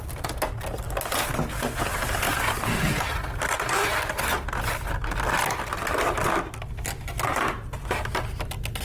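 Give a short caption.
Cardboard box and clear plastic packaging being opened and handled: irregular crinkling, scraping and clicking of plastic and cardboard as a charging pad is worked out of its tray.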